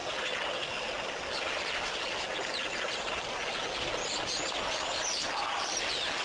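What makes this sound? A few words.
bird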